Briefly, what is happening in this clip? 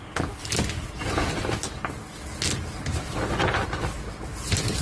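Yellow plastic mesh bag rustling and mud-caked snail shells clicking against each other as handfuls of snails are dropped into it: a string of short, irregular clicks and rustles.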